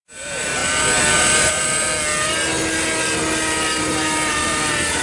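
Nitro-powered Compass 3D Plus RC helicopter hovering: its glow engine and rotor run steadily, a high whine over a stack of lower engine tones. The sound fades in at the very start and gets slightly quieter a little under two seconds in.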